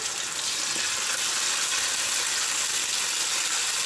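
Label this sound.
frying food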